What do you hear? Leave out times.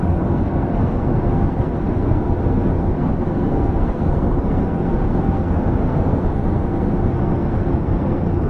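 Yamaha MT-15's single-cylinder 155 cc engine running at a steady highway cruise, its note held level over a loud rush of wind and road noise.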